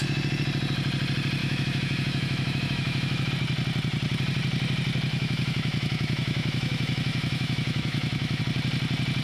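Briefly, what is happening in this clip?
An engine running steadily at an unchanging speed.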